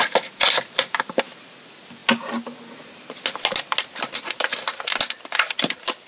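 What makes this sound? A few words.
foil packet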